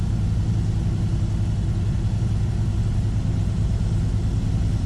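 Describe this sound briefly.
A large engine running steadily at a low, even pitch.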